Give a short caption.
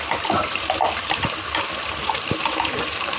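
Mutton sizzling in ghee in a pot, a steady frying hiss, with scattered light clicks and scrapes of a spoon against a steel bowl as a ground coconut and dry-fruit paste is scraped into it.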